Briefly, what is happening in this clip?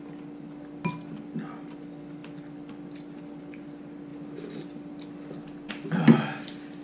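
Metal spoon and fork clinking and scraping against ceramic plates and bowls during a meal, in scattered knocks, with a faint steady hum underneath.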